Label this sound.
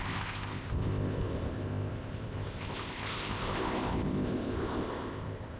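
sea waves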